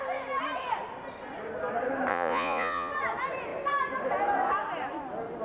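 Several voices talking and calling out at once, overlapping into an unbroken chatter with no clear words.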